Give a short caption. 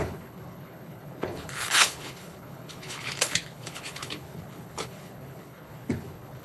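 Raw pork cartilage pieces being set into a frying pan, with scattered knocks and clicks of meat, pan and utensils.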